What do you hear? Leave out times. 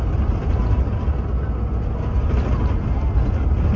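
Bus engine running and tyre and road rumble heard from inside the cab beside the driver, steady and loud, with occasional knocks and rattles from the bus body on the rough road.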